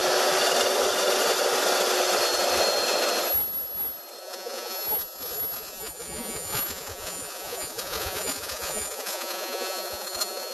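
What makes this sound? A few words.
chop saw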